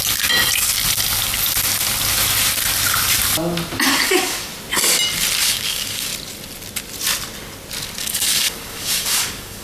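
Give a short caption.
Utensils working food in a glass bowl.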